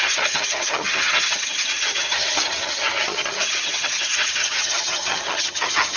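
Compressed air hissing from an air-hose blow gun, blowing trash out of a mower engine's carburetor and linkage area; a continuous, wavering hiss.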